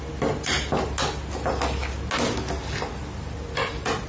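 Metal spoon stirring a dry mix of coarse sugar, cocoa powder and cornstarch in a small clear dish, with scattered faint clicks and taps as the spoon knocks the dish's sides.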